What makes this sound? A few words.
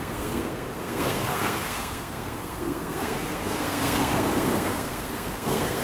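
wind and waves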